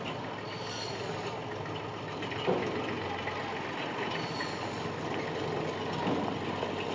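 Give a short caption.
Old tractor's engine running steadily as it drives along a paved road, growing slightly louder as it approaches.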